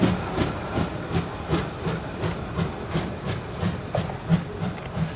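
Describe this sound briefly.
Hr1 steam locomotive chuffing as it moves slowly away.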